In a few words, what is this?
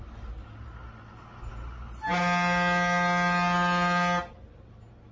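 bus horn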